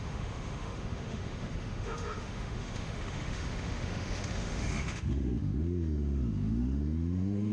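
Street traffic noise with a short horn toot about two seconds in; then, a little past halfway, the Honda CBR650R's inline-four engine comes in loud, its note dipping and climbing again before holding steady.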